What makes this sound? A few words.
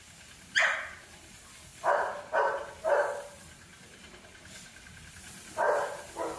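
dog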